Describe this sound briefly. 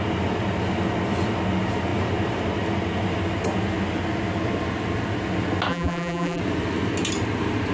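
A steady mechanical drone with several constant hum tones, with a few light clinks of kitchenware scattered through it.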